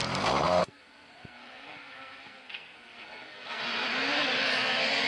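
Peugeot 207 S2000 rally car's 2.0-litre naturally aspirated four-cylinder engine revving hard, its pitch rising and falling, breaking off abruptly just over half a second in. Another 207 S2000 follows, fainter at first, its engine note rising steadily and growing louder as it accelerates.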